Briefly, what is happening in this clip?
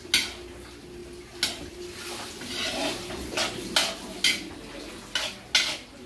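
Metal spatula scraping and clanking against a large aluminium wok as vegetables are stir-sautéed.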